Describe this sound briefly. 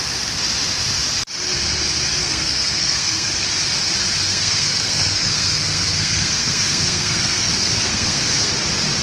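Fountain water falling from tiered stone basins into the pool below, a steady splashing rush, with a low rumble underneath.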